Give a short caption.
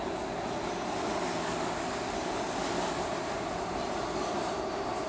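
New York City Subway R211A train standing with a steady hum.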